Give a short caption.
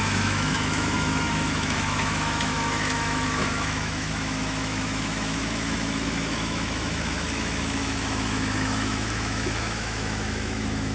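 Kubota B3030 compact tractor's three-cylinder diesel engine running steadily while working the front loader in brush, its pitch shifting a few times with throttle and load.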